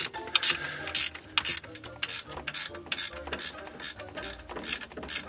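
Socket ratchet wrench clicking in repeated bursts, about two or three strokes a second, as it tightens the alternator belt adjuster bolt.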